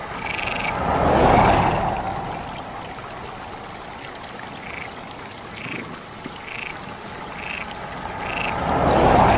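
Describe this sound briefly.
Frogs calling in a chorus of short, repeated croaks.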